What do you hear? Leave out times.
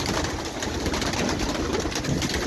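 Domestic pigeons at the loft.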